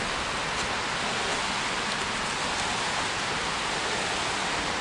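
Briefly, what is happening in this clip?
Steady rushing of a stream cascading over rocks in small waterfalls.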